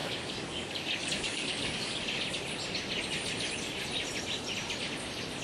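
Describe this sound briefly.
A dense chorus of many small birds calling at once, a continuous high twittering chatter made of countless short overlapping chirps, with an occasional sharp click.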